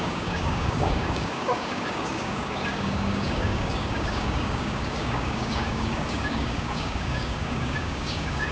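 Small birds chirping in many short, high calls scattered throughout, over a steady background din with a low hum.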